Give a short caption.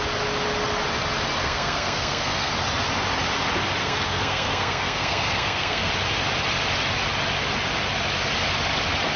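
Steady roar of road traffic with a low rumble, heard beneath a concrete overpass.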